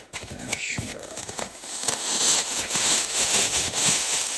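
Crumpled packing paper crinkling and a cardboard shipping box's flaps rustling as the box is opened and its paper stuffing pulled about, a continuous crackly rustle that grows busier after the first second or so.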